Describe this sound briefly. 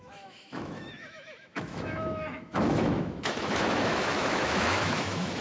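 Film soundtrack: shrill, warbling whinny-like calls.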